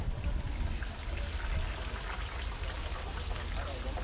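Hot oil in a deep fryer sizzling and bubbling steadily around discs of dough frying in it.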